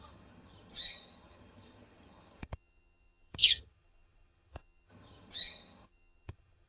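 Female double-collared seedeater (coleiro) giving three single, short, high-pitched call notes about two seconds apart, the middle one a quick downward slur. Faint clicks fall between the calls.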